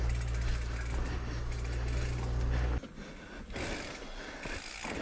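Mountain bike rolling fast down a dry dirt trail: tyres hissing and crunching over dry leaves, with ticks and rattles from the bike. A heavy low rumble on the microphone stops suddenly about three seconds in, and the rolling noise is quieter after that.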